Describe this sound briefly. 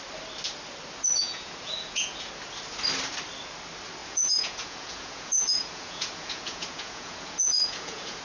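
Major goldfinches calling.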